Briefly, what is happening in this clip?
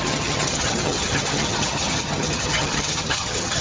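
Metal shopping cart loaded with paper grocery bags rattling and rumbling steadily on its wheels as it is pushed along.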